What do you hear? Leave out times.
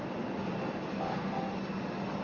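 Steady hum and hiss of an Airbus A320's cabin ventilation while the aircraft sits parked at the gate.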